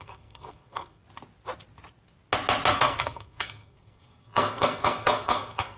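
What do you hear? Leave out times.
Wooden spatula scraping and pressing cooked tomato pulp through a stainless steel mesh strainer: a few soft scrapes.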